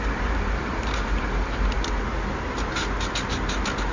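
Felt-tip marker scratching on paper in short strokes, a run of faint ticks that grows busier near the end, over a low steady hum.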